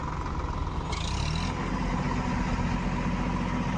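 Tractor diesel engine running under load while towing a stuck tractor on a chain. It revs up about one and a half seconds in, with a brief hiss just before.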